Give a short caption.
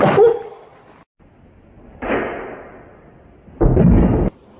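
Thumps and swishes as a kitten leaps from a dresser at the wall and comes down: four sudden sounds.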